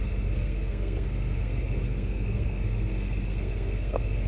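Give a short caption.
A steady low engine drone from a motor idling unchanged throughout, with a few faint single clicks of metal tools.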